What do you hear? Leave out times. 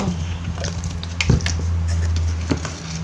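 Plastic spoon stirring white glue and activator into slime in a plastic cup: irregular small clicks, taps and squelches as the spoon knocks the cup and drags through the sticky mix.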